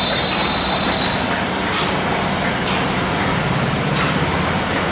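Two-colour Super Solna offset printing press running: a steady mechanical hum and clatter from its rollers and drive, with a few sharp clicks.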